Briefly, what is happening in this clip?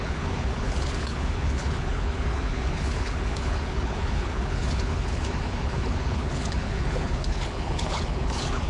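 Steady rush of a fast river, with scattered light clinks and scrapes of a metal spoon against a metal pan as rice is spooned into a pot of water.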